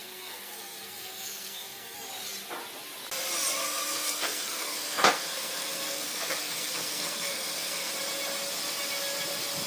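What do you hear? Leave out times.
Short, repeated rising-and-falling animal calls.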